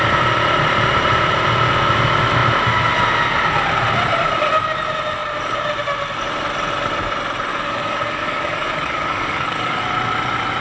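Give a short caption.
Sodi kart's 390cc four-stroke engine running hard at racing speed, heard onboard along with wind and road rush.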